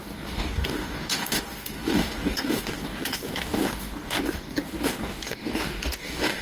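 Irregular clicks and scrapes of a metal spoon against a plate of puffed rice mixed with sev while someone eats.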